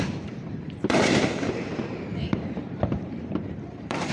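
Aerial fireworks bursting: about five sharp bangs, the loudest just over a second in, each trailing off in a rolling echo over a background of crackle.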